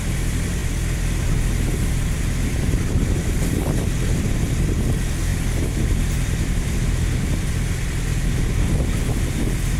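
An engine running steadily with a low, even drone, under a constant rush of storm wind and rain noise.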